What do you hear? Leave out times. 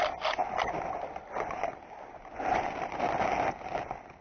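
Footsteps and rustling as someone pushes through grass and forest undergrowth.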